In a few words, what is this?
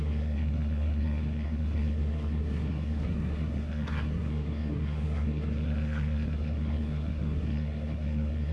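machine hum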